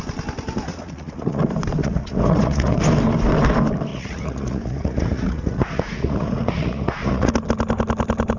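Paintball marker firing rapidly, a fast even stream of about a dozen shots a second, starting about seven and a half seconds in. Before that there are scattered shots from around the field and a stretch of bumping and rubbing as the marker and its barrel camera are moved.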